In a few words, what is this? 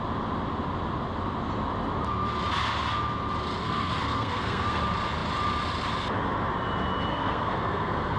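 machinery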